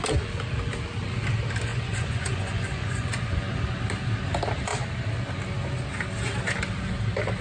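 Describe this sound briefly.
Plastic casing of a compact vacuum cleaner being handled and fitted back together.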